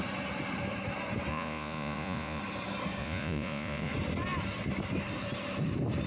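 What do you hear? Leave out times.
Hydraulic excavator's diesel engine running under load with a steady whine as it lifts concrete sheet piles on a sling.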